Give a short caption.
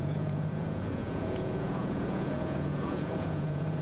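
Cummins ISC diesel engine and Allison B400R automatic transmission of a 2002 Blue Bird CS transit bus, heard from the rear seats as the bus drives; the engine drone rises and falls with engine speed.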